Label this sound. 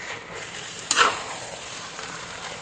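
wok spatula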